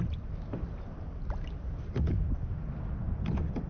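Water slapping and knocking against the plastic hull of a fishing kayak: a few sharp slaps, the loudest about two seconds in, over a steady low rumble.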